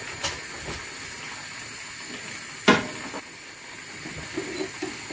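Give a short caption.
A few light knocks and taps of hands and vegetables on a wooden chopping board.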